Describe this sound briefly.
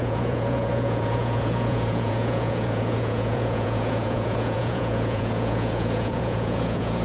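Motorboat engine running steadily under way, a constant drone, with the rush of water churned up in the wake.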